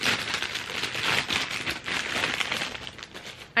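Clear plastic packaging bag crinkling as a plastic toothed headband is pulled out of it, a dense run of crackles that stops near the end.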